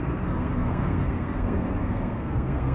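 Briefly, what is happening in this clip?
City street traffic: a steady rumble of vehicle engines and tyres.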